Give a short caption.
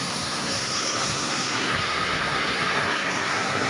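Maize thresher running steadily at working speed, a dense mechanical clatter with a steady high whine through it, while shelled maize kernels pour from its outlet chute into a trailer.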